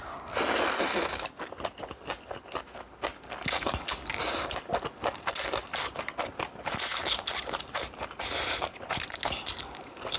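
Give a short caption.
Close-miked eating sounds of stir-fried noodles and kimchi being eaten.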